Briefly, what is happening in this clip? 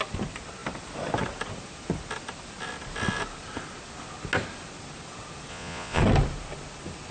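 Irregular knocks, clicks and thumps at uneven intervals.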